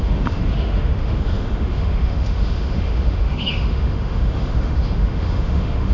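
Outdoor park ambience: a steady low rumble with a few short bird chirps, one clearer chirp near the end.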